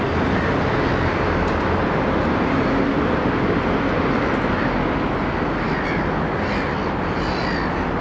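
Steady rumble of distant road and rail traffic, with a few bird calls, crow-like, in the second half.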